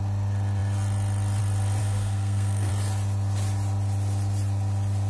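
Steady electrical hum, pitched like mains hum, holding one unchanging tone with its overtones.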